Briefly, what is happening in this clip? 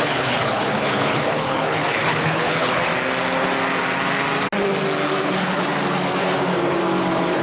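Several IMCA Sport Compact race cars' four-cylinder engines running hard together, their pitches rising and falling against each other as the cars go through the turns.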